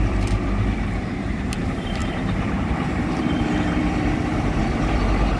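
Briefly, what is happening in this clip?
Small diesel shunting locomotive's engine running steadily as it moves slowly along the yard tracks.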